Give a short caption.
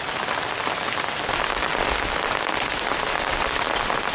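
Rain falling.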